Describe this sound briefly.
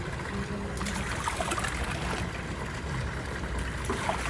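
Water splashing and trickling.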